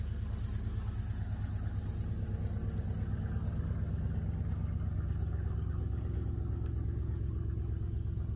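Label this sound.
pickup truck engine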